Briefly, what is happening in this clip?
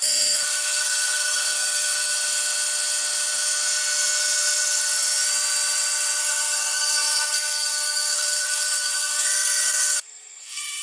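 Bridgeport CNC mill's end mill cutting the edge of a 3/4-inch MDF plate: a steady high-pitched machining whine over a hiss of cutting.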